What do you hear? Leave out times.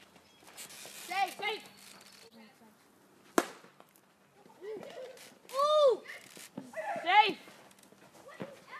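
Sharp plastic clacks from backyard wiffle ball play, three in all.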